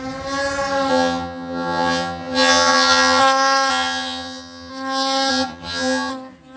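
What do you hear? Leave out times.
Snowmobile engine under hard throttle in deep powder: its pitch rises.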